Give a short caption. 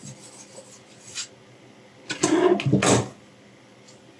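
Metal guide rod of a knife sharpener sliding and rubbing in the bushing of its carriage block, with faint scrapes and small clicks.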